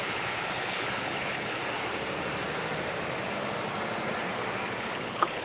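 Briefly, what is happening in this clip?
Traffic at a city road junction: cars passing.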